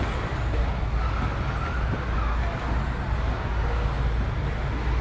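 Electric RC buggies with 13.5-turn brushless motors racing, their motors whining faintly and gliding up and down in pitch as the cars speed up and slow, over a steady low hum.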